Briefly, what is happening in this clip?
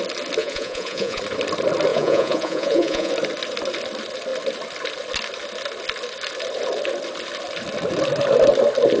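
Scuba diver's regulator breathing, heard underwater.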